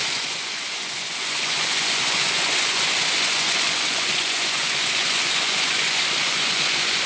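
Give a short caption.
Small waterfall splashing steadily down a face of layered rock, heard close by as an even rush of falling water.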